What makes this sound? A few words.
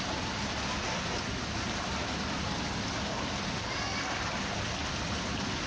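water splashing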